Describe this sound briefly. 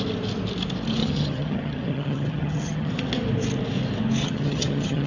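Craft paper being handled, rustling and scraping.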